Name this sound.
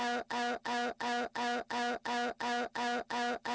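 sound effect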